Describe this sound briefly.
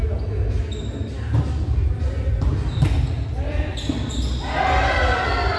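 Gymnasium volleyball play: volleyballs struck and bouncing on the hardwood floor in frequent sharp smacks, with players' voices calling out and talking, short high squeaks, and a steady low rumble of the large hall.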